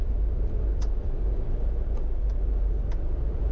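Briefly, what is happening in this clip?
Steady low rumble of a car driving through a road tunnel, engine and tyre noise.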